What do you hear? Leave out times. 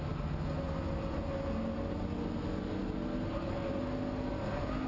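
1987 Audi 4000S's engine under racing load, heard from inside the cabin, its revs climbing and dropping in steps through gear changes and braking, with wind and road noise throughout.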